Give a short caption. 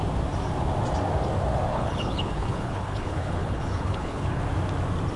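Steady low outdoor rumble of background noise.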